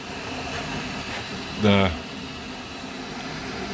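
Flashforge 3D printer running near the end of a print: a steady whir from its fans and motors at an even level.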